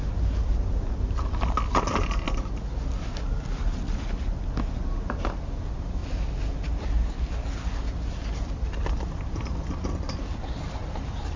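Rustling leaves and small snaps and crackles of tomato plants being handled as cherry tomatoes are picked, over a steady low rumble.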